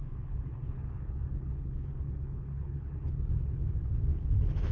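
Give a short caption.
Steady low road and engine rumble heard inside the cabin of a moving vehicle.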